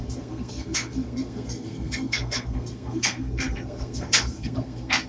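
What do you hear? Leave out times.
Clothes dryer running: a steady low hum from the motor and turning drum.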